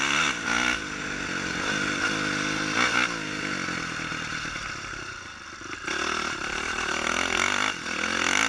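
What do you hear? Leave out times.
Honda CRF450 dirt bike's single-cylinder four-stroke engine revving hard up and down through the gears at race pace, recorded onboard.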